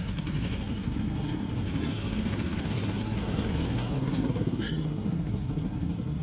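Compact tractor engine running steadily under load as the tractor drives through loose sand that its wheels slip in, growing louder toward the middle and then easing off. A sharp click about four and a half seconds in.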